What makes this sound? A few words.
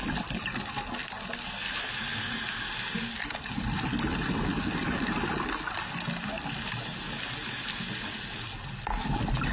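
scuba bubbles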